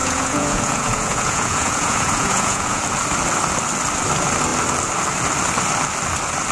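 Steady rain falling on a flowing water channel and the paving and plants around it: an even hiss with no pauses.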